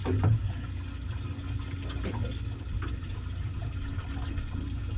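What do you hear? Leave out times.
Water sloshing and running around a small boat over a steady low rumble.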